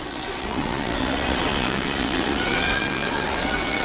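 A loud, steady rumbling noise that swells up over about the first second and then holds, with faint high whining tones through the middle.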